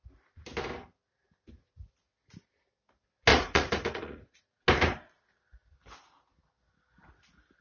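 Kitchen cabinet doors and drawers being opened and shut: scattered knocks, a longer rattle about half a second in, a loud rattling clatter about three and a half seconds in with another bang just after, then fainter bumps.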